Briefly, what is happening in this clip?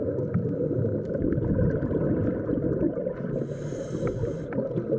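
Scuba diving heard through an underwater camera: a loud, muffled low rumble of water with several gurgling bursts of a diver's exhaled regulator bubbles.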